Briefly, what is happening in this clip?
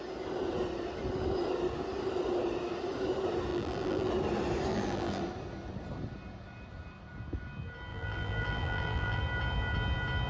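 An Amtrak Pacific Surfliner's horn ends and the train rushes past at speed.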